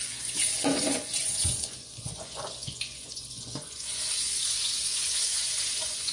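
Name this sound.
frying pan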